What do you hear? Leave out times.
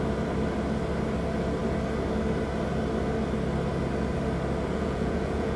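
Steady machine hum: a constant drone with a few fixed tones over an even hiss.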